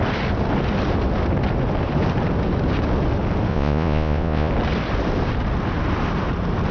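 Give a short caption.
Wind buffeting a helmet-mounted camera's microphone during a fast mountain-bike descent, mixed with the rumble of tyres on a dirt and gravel trail.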